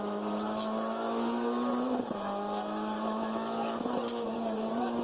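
Renault Clio RS rally car's 2.0-litre four-cylinder engine under hard acceleration, heard from inside the cabin: the revs climb, drop sharply about two seconds in at a gear change, then climb again with a brief dip near the end.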